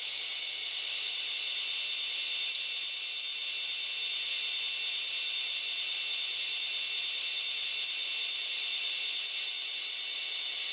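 QSI Titan sound decoder playing its EMD SD40-2 diesel locomotive sound through a single small loudspeaker: a steady, thin, hissy running sound with most of its energy high up. A low hum under it drops away about eight seconds in.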